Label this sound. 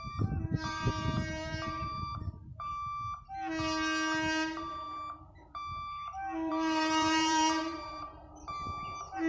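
train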